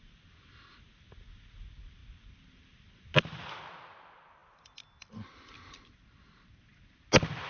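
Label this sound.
revolver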